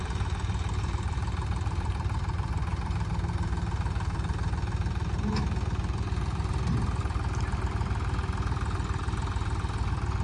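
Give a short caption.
John Deere 5210 tractor's three-cylinder diesel engine running steadily under load as it hauls a heavily loaded straw trolley.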